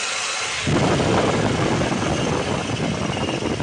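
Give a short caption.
Electric miter saw running and cutting aluminium profile.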